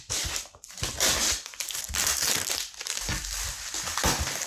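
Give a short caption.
Clear plastic wrapping crinkling and rustling in irregular bursts as it is pulled and peeled by hand off a skateboard deck.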